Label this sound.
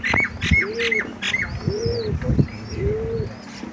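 pigeon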